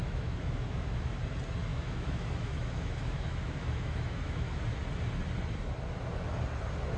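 Steady low rumble of outdoor background noise with no distinct event.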